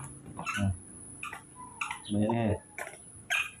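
A baby monkey giving a few short, high squeaks, with a person's brief low hum about halfway.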